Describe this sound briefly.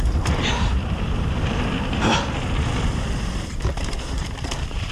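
Mountain bike descending a gravel and rock trail, heard from a helmet-mounted camera: heavy wind buffeting on the microphone over the rumble of tyres on stones. Occasional sharp knocks and rattles come from the bike hitting rocks.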